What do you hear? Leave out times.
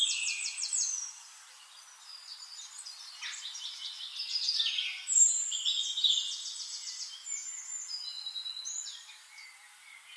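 Songbirds singing: phrases of rapid high chirps and trills, several birds overlapping, in loud bursts with quieter stretches between.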